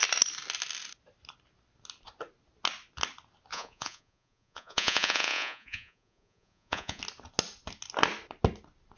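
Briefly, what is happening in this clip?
LEGO plastic bricks being handled and snapped together by hand: a steady run of sharp clicks and snaps.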